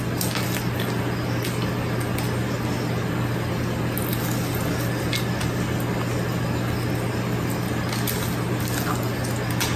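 A steady low hum under faint, scattered soft taps and scrapes: a rubber spatula spreading thick, creamy filling into a crumb crust.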